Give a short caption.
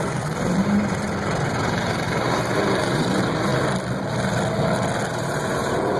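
Several demolition derby cars' engines running together, revving up and down as the cars push and turn in the dirt.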